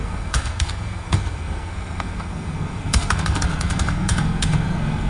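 Computer keyboard keystrokes: scattered single key clicks, thickest in a quick run about three seconds in, over a steady low hum.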